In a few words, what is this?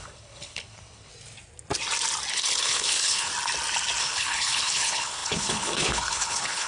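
water tap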